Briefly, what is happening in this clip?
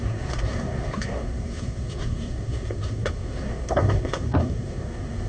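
Scattered small clicks and knocks of tools and parts being handled on a soldering workbench.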